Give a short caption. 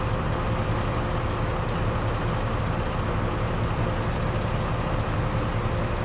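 Diesel locomotive engine running steadily.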